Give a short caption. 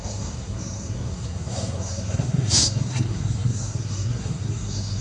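Outdoor background noise.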